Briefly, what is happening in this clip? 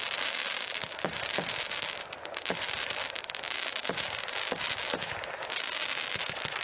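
A 50-shot consumer fireworks cake (Zeus Monsoon Blast) firing.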